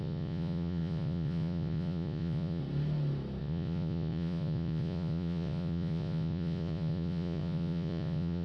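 Ford Ranger diesel engine running at steadily held raised revs, to heat the exhaust while the exhaust gas temperature sensor readings are watched.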